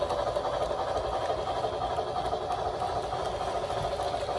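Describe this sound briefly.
HO scale model passenger train running on its track: a steady whirring hum with light, rapid clicking of the wheels on the rails, growing slightly fainter.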